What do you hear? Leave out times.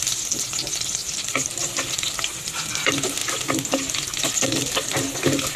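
Garlic cloves and whole spices (star anise, cinnamon, cloves) sizzling gently in oil in a glazed clay pot, with a steady hiss.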